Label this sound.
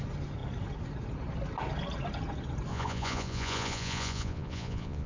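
faucet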